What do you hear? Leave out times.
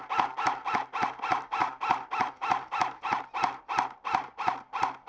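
Boots squeaking and crunching in cold, packed snow.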